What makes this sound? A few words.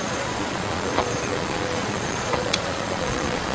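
pan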